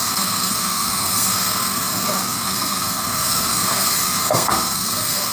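Prawns, potato and onion stalks sizzling steadily in hot oil in a pan as they are stirred with a wooden spatula; two quick knocks a little over four seconds in.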